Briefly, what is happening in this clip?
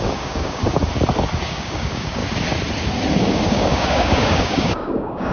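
Breaking shorebreak wave heard from a camera at water level inside it: a dense rush of churning water.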